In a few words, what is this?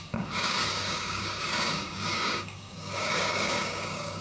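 breathing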